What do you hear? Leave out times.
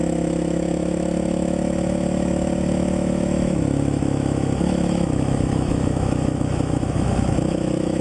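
Dirt bike engine running under way.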